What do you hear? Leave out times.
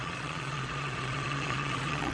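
Honda CB750's inline-four engine running as the motorcycle rides along a rough concrete forest road, its note dipping and rising a few times with the throttle.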